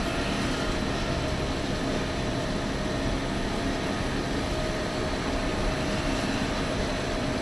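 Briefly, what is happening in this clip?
Electric mountain train running downhill, a steady rumble of wheels on rail with a faint steady whine, heard from outside the carriage with wind on the microphone.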